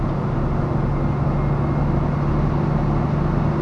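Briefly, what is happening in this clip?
Truck engine running steadily on the move: a low, even drone over road noise.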